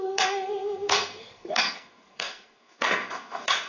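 A string of about eight sharp, irregularly spaced hand claps, each with a short ring after it. For the first second and a half they fall over a woman's held sung note, which then stops.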